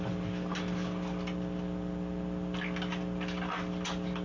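A few light clicks and taps of small objects being handled and moved on a craft desk, the sharpest about three and three-quarter seconds in, over a steady low electrical hum.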